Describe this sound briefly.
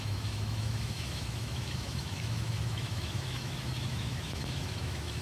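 Water trickling steadily onto grass, over a low steady hum, with a couple of faint clicks.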